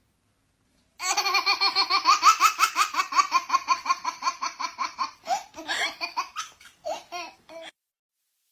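High-pitched laughter: a long run of quick rhythmic ha-ha pulses, about five a second, that thins out into a few last giggles.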